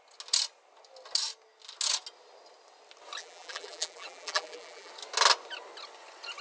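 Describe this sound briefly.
Rusty steel inner fender sheet metal of an old GMC truck being worked loose by hand.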